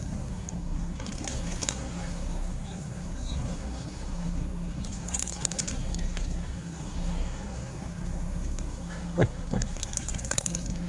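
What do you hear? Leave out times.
Boat's outboard motor running steadily at low trolling speed, a low even hum, with water lapping against the hull.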